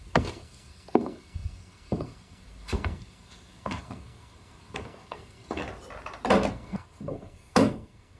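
Footsteps on a wooden boat deck and down into the hull: a string of uneven wooden knocks, about one to two a second.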